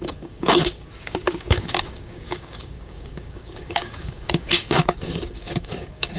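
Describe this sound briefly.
Thin plastic PET bottle being pierced and cut with a utility knife: sharp, irregular clicks and crackles of the plastic, coming in bunches with quieter gaps between.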